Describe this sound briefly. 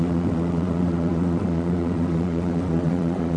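Car driving at a steady speed, heard from inside the cabin: a steady low drone of engine and tyres on the road.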